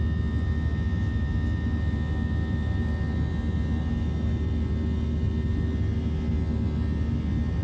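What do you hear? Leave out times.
Cabin noise of a Boeing 737-700 climbing after takeoff: its CFM56-7B jet engines give a steady low rumble with several steady whining tones over it.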